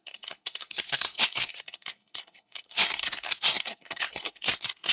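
Foil wrapper of a 2010-11 Panini Zenith hockey card pack crinkling in the hands as a pack is taken off the stack and opened: a quick run of crackles, sparse at first and much denser about three seconds in.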